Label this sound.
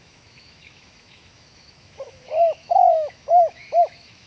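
dove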